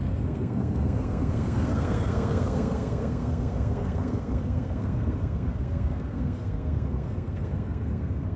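Steady low rumble of distant engines, swelling slightly about two seconds in.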